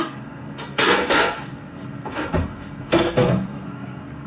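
Metal pots and pans clanking against each other as a cooking pot is pulled out of a low kitchen cabinet. There is a knock at the start, a cluster of sharp clanks about a second in, and another a little after three seconds.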